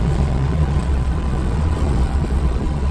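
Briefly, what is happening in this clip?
Air-cooled flat-four engine of a classic VW Beetle running under way, heard from inside the cabin along with road noise.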